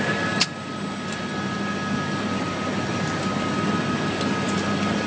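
Helicopter cabin noise: the turbine engine and rotors make a steady drone with a low hum and a steady high whine. A sharp click sounds about half a second in.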